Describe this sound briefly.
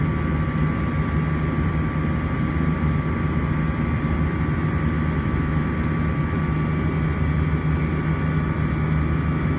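Airbus A320's turbofan engines during the climb after takeoff, heard inside the cabin over the wing: a steady deep drone with a thin, steady high whine on top.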